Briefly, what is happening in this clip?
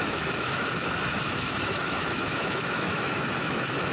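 Motorcycle cruising at about 80–90 km/h, its engine running steadily under a constant rush of wind and road noise on the microphone.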